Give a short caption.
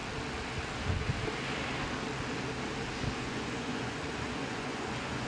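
Steady wind rush and tyre-on-asphalt road noise picked up by a bicycle-mounted camera moving at about 30 km/h in a bunch of road bikes.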